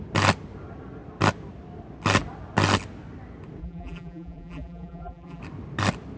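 High-voltage sparks from a microwave oven transformer snapping at the ends of two wires, in about a dozen short, sharp bursts at irregular intervals.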